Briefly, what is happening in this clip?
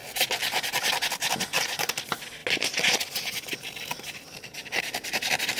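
Scissors cutting through a sheet of 3M Controltac vinyl wrap on its paper backing.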